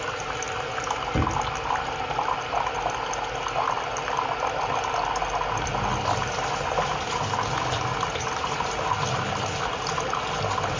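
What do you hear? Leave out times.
FunHom 3L instant hot water dispenser pouring a thin, steady stream of hot water into a ceramic mug.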